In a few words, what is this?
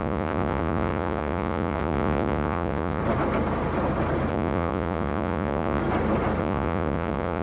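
engine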